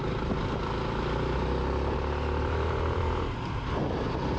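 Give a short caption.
Motorcycle engine running steadily while riding, over a heavy low rumble.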